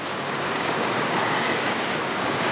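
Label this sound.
rain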